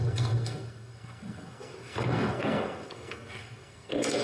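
Small metal lathe's motor hum fading out as the spindle comes to a stop, then sharp knocks about two seconds in and again near the end.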